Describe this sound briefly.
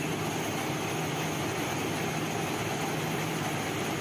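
FRM-85F formation rehabilitation machine working on the track: a steady, loud machinery drone with a low engine hum underneath.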